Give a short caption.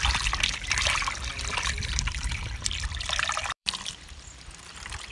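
Buttermilk marinade poured from a bowl over raw chicken pieces in a foil tray, splashing and trickling.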